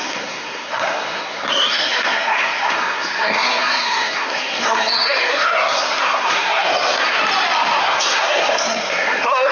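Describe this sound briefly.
Basketball being dribbled and bounced on a hardwood gym floor during a game, with players and spectators shouting.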